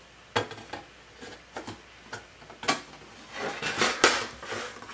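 A thin glass pane and the wooden floating frame being handled on a cutting mat: a few scattered light clinks and taps, the sharpest about three seconds in, with a short stretch of handling noise around four seconds in.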